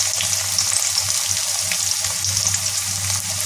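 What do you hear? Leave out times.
Chopped garlic and onion with dried red chillies frying in hot oil in an iron kadai for a tempering: a steady sizzling hiss dotted with many small crackles and pops.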